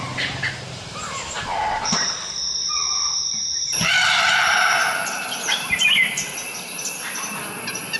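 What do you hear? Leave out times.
Forest ambience with birds chirping and a steady, very high insect tone.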